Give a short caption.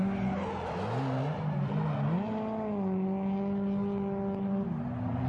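Two drift cars sliding in tandem, engines revving up and down with the throttle over a haze of tyre noise.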